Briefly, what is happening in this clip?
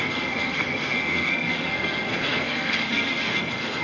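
Factory machinery running steadily.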